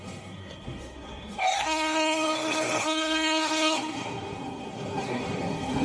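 Indian Railways electric locomotive sounding one long horn blast of several steady tones about one and a half seconds in. The train's wheels then run noisily over the rails as it passes, growing louder near the end.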